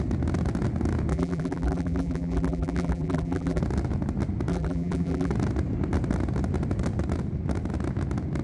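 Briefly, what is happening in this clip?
A fireworks display's aerial shells bursting in a dense, unbroken barrage, the cracks and booms running together over a heavy low rumble. It is the nonstop volley typical of a finale.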